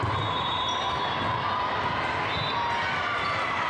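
Indoor court game sounds: a ball thudding on the floor a few times and sneakers squeaking, over a steady hubbub of voices.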